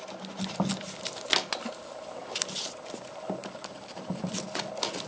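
A pen scratching on notebook paper in short strokes as block letters are written, with one longer stroke a little under two and a half seconds in.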